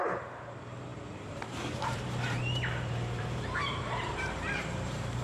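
A young German Shepherd barks loudly at the very start, then falls quiet while birds call with a few short whistled, chirping notes over a steady low hum.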